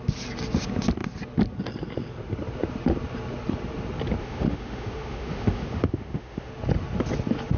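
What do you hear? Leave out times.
Steady hum of commercial kitchen equipment, with scattered sharp clicks and knocks.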